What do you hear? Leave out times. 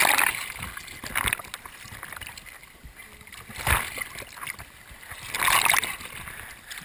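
Sea water sloshing and splashing around a camera bobbing at the waterline in choppy waves, with several louder splashes scattered through.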